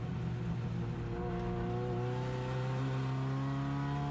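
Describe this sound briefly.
A race car's engine heard from inside its stripped cabin, running hard around the circuit. It climbs in pitch as the car pulls and drops back at each gear change or braking point.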